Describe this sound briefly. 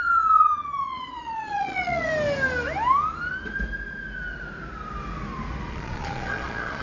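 Several emergency-vehicle sirens wailing at once, each wail rising quickly and falling slowly.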